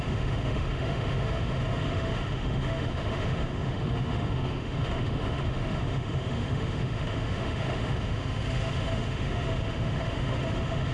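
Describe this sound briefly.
Harley-Davidson motorcycle's V-twin engine running steadily at cruising speed, heard from the rider's seat.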